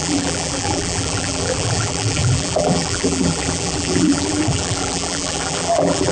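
Chicken pieces sizzling and simmering in oil in a large aluminium pot, a steady hiss. A few brief knocks are heard, the loudest about two and a half and five and a half seconds in.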